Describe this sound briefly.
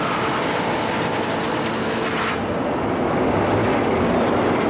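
Steel mill machinery running.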